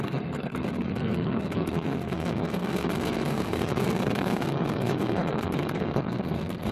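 Ariane 5 rocket's solid boosters and Vulcain main engine firing just after liftoff: a loud, steady, deep rumble.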